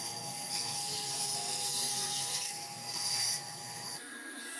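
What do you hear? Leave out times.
Table saw ripping spalted maple: a steady blade whine over the rasp of the wood being cut, changing abruptly a few times between passes.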